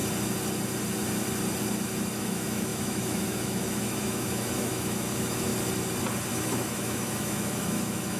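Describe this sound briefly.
A large engine lathe running steadily, its big four-jaw chuck spinning a drive-shaft yoke. A constant electric-motor hum sits under an even mechanical running noise.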